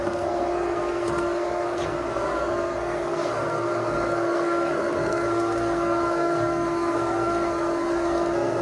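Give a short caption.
Litter-Robot 3 self-cleaning litter box running its cleaning cycle: the globe's drive motor hums steadily as the globe slowly turns, with a few faint ticks.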